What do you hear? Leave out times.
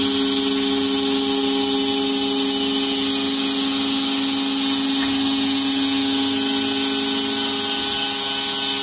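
Electric pump of an automatic-transmission pressure test bench running steadily: a constant mechanical hum with a high hiss over it.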